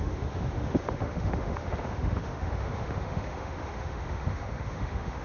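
Lennox central air conditioner condenser unit running during refrigerant charging: a steady low rumble from its fan and compressor, with a few faint clicks about a half to one and a half seconds in.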